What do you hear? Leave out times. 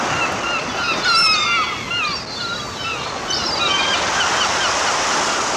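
Gulls calling repeatedly over the rush of surf.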